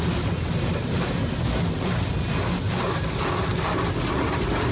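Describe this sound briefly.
Automatic car wash heard from inside the car: water spray drumming on the glass and body.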